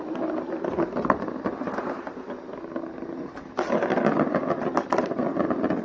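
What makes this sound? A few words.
ball track toy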